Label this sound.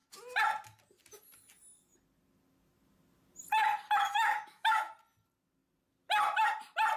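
dog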